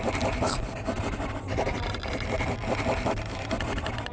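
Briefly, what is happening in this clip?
Scraping and scratching noises with many irregular clicks and taps, busy and uneven throughout.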